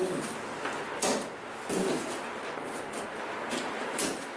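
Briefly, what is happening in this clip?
Plastic packing straps being pulled off a cardboard bicycle box and bunched up: irregular sharp snaps and rustling scrapes of the strapping against the cardboard, over a steady background hiss.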